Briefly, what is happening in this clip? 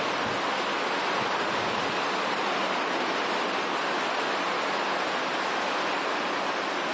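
Hurricane-force wind and heavy rain: a steady rushing noise with no let-up.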